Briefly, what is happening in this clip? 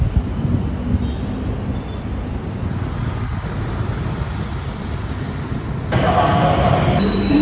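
Steady low rumble of city traffic.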